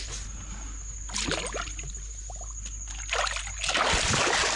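Water splashing as a caught fish is released back into the river, with the loudest splash about four seconds in.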